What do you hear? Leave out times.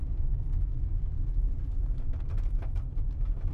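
Steady deep road rumble inside a car driving on a wet road, with scattered ticks of raindrops hitting the windscreen.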